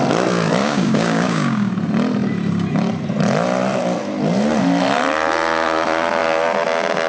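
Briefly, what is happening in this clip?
High-powered hill-climb dirt bike engines revving hard as the bikes climb a steep dirt slope, their pitch climbing and dropping again and again.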